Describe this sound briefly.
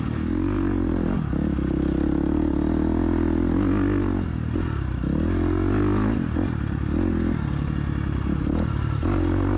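Dirt bike engine being ridden hard, its pitch repeatedly climbing and dropping with throttle and gear changes, with clattering noise over it.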